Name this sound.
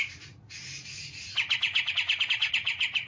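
songbird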